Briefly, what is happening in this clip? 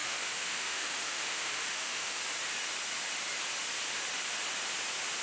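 F-35B's F135 jet engine and lift fan running in hover.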